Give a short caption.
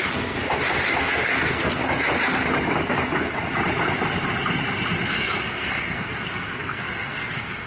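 A diesel locomotive-hauled passenger train passing close.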